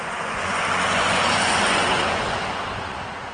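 Pickup truck passing by: its engine and tyre noise rise to a peak about two seconds in, then fade as it drives away.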